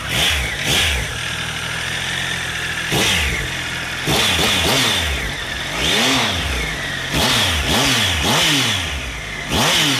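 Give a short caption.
2018 Triumph Tiger 1200 XCa's three-cylinder engine, breathing through an Arrow exhaust, being revved in repeated sharp throttle blips that rise and fall.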